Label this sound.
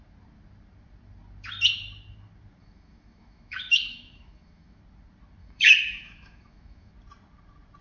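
budgerigar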